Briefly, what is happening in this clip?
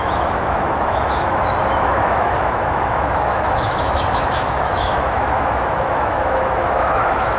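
Small woodland birds chirping and trilling again and again, high-pitched, over a steady background hiss.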